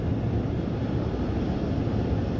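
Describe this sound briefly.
Steady low rumbling noise with a constant low hum underneath, unchanging throughout.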